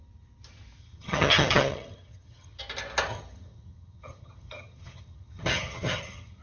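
Steel open-end wrench clanking against a steel jam nut and stop plate as it is fitted and turned to tighten the jam nut on a sliding 5th wheel hitch's forward stop. A loud metal clatter comes about a second in, lighter clinks follow, and another clatter comes near the end.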